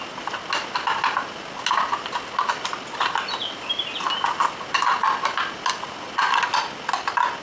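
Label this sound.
plastic bag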